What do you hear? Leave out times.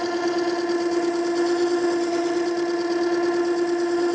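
Makita 9820 electric water-stone sharpener running while a chisel bevel is ground freehand on its coarse wet wheel.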